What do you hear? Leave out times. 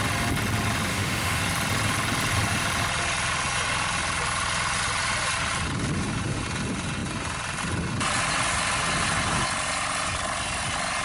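Small engine of a walk-behind power tiller running steadily while it pulls a ridger through soil. The tone changes abruptly a few times.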